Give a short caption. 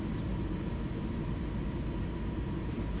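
Steady cabin noise of an Airbus A320neo descending on approach: engine and airflow rumble, with a faint steady tone above it.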